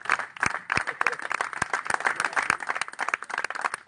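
Audience applauding: many hands clapping in a dense, uneven patter that keeps on without a break.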